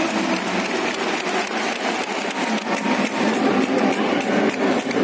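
Hockey arena crowd: a steady din of many voices with a dense, irregular run of sharp claps and knocks throughout.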